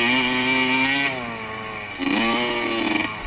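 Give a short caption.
Honda CR85 two-stroke dirt bike engine, heard from the rider's helmet.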